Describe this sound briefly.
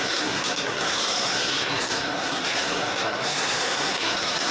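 Brown paper bag being handled and crinkled: irregular crackling rustles, some louder than others, throughout.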